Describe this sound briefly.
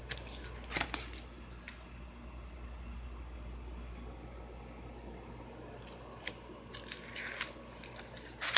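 Plastic sheet-protector pages of a ring binder being turned and handled, crinkling, with a few sharp clicks.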